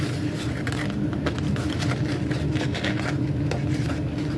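Light rustling and small taps of planner paper and stickers as a sticker is lifted and pressed back down, over a steady low hum.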